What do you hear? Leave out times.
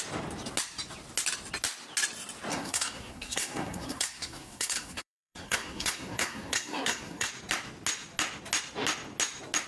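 Hammer blows forging a red-hot steel cleaver blade on a round steel post anvil.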